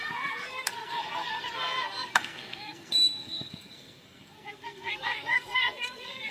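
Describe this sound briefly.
Field hockey sticks cracking against the ball in sharp single hits on an artificial-turf pitch.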